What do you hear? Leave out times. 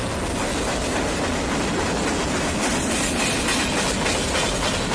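Freight train cars rolling past close by, autorack and covered hopper cars.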